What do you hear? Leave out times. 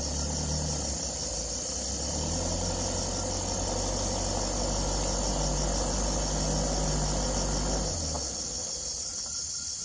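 A steady, high insect chorus buzzing without a break in the surrounding forest.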